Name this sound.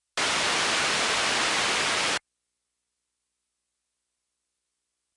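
static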